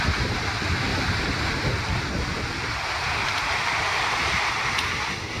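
Rocky mountain stream rushing over stones in a steady, loud rush of white water, easing slightly near the end, with wind rumbling on the microphone.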